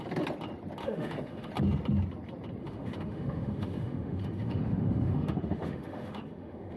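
Handling knocks and thumps aboard a small open boat as a lobster pot is worked, two louder thumps about one and a half seconds in, over steady wind and water noise.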